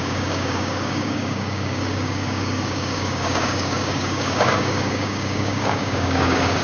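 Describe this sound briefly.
High-reach demolition excavator's diesel engine running steadily as its boom works into a brick building, with intermittent crashes and clatter of falling brick and debris.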